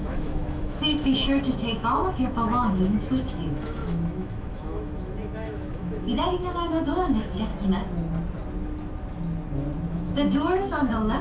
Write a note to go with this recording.
in the airports departure duty free zone, then entering and driving with the internal gate shuttle train, international city scapes - social ambiences and topographic field recordings